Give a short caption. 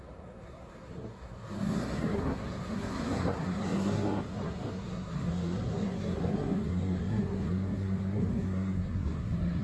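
Diesel tractor engines at a silage clamp: a low rumble.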